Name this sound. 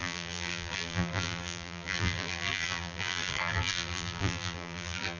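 crow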